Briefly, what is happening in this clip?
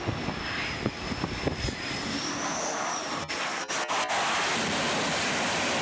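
Jet engines on an aircraft carrier flight deck.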